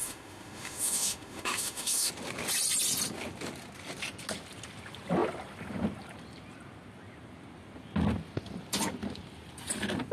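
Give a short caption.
A plastic tub of water being handled and tipped out onto concrete: scattered splashes and scrapes.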